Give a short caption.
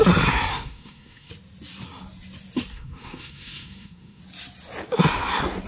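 Rustling and handling noise.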